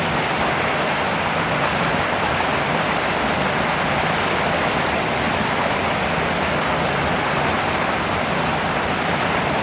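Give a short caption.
Steady, even rushing noise with no distinct sounds standing out of it.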